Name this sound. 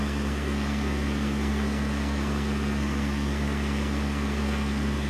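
hum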